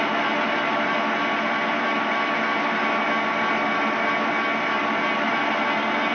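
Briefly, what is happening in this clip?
Barber-Colman 16-16 gear hobber running through its cycle: a steady mechanical whine from its motors and gear train, many fixed tones held unchanged throughout.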